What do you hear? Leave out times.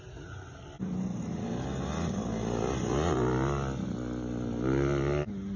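Motocross dirt bike engines revving up and falling back again and again as the riders work the throttle and shift.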